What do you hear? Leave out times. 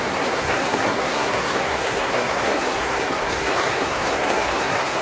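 Trout stream flowing, a steady, unbroken rush of running water.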